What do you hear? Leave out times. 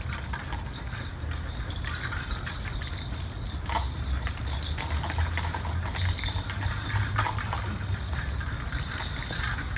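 Scattered light rattles, knocks and rustles as golden retriever puppies tug and bat at plastic and fabric toys hung from a PVC-pipe playpen, over a steady low rumble.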